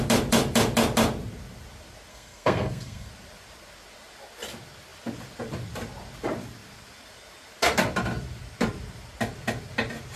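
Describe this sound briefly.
Hammer blows on bamboo in bursts: a few knocks.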